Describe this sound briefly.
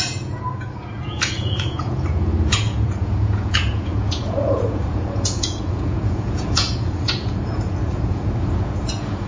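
Spoon and chopsticks clinking against ceramic bowls and plates while eating, in scattered sharp clinks.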